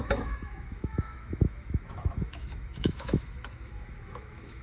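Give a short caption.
Irregular light clicks and clinks, about a dozen, from utensils against dishes.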